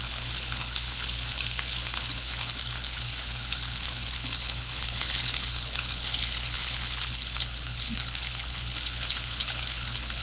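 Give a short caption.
Tomato and onion frying in hot oil in a pan.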